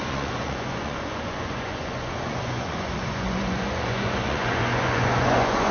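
Cars driving past on the road, a steady traffic noise with a low engine hum that grows louder about three and a half seconds in.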